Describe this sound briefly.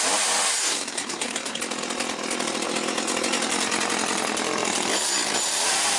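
New Echo CS-271T two-stroke top-handle chainsaw running on its first start, revved up and let back down again and again.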